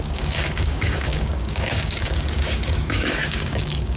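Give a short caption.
A hand kneading soft bakpia dough in a plastic bowl.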